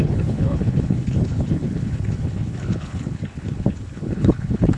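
Low rumbling wind noise on a phone microphone, with scattered short knocks from the phone being handled in the second half.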